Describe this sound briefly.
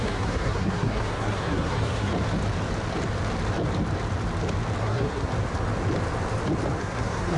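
Heavy downpour: a steady, loud wash of rain, with a low steady hum underneath.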